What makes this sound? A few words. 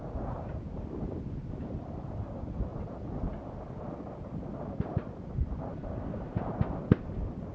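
wind noise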